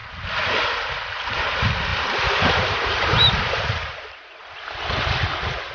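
Small waves washing in over a shallow, stony shore in two swells, with a couple of short high calls from small wading birds.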